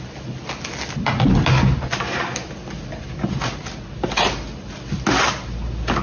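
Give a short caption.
Kitchen handling noises while food is portioned: a series of short clicks, knocks and rustles.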